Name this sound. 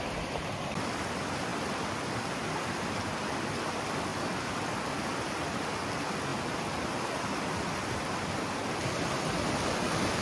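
stream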